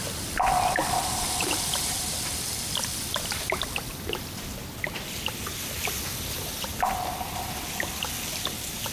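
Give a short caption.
Water dripping: many small scattered drops.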